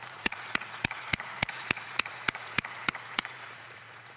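Audience applauding in a large hall, with one pair of hands clapping close by in sharp, evenly spaced claps about three and a half times a second that stop about three and a half seconds in; the applause then dies away.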